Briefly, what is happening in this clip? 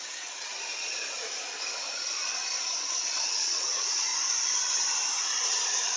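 Heavy rain pouring down with floodwater running in the street.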